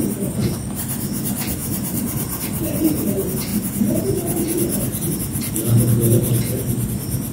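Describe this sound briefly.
Blue coloured pencil shading on drawing paper: a faint, continuous scratchy rubbing of the lead on the sheet.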